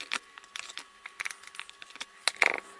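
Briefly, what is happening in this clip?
Thin plastic water bottle crackling and clicking in the hands as it is squeezed and released to suck up egg yolks and let them out again. Irregular sharp crinkles and clicks.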